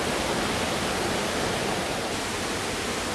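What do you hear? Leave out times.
Hammer driving nails into wooden planks.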